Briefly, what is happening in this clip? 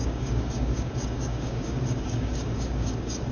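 Small hand tools on a watch movement's main plate.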